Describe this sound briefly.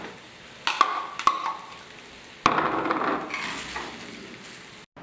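Food sizzling quietly in a stainless steel sauté pan.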